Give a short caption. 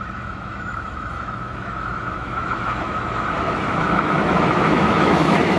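Prameks commuter train sounding a long, steady horn blast as it approaches while its running noise grows louder.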